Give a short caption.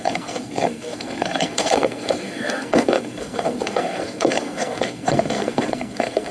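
Scissors cutting through a thin plastic food container: irregular snips and crackles of the plastic, the cut going stubbornly.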